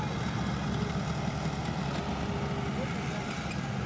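Hot-rodded Farmall M tractor engine, its fuel turned up, running hard under load on a pull with a steady, rapid firing beat.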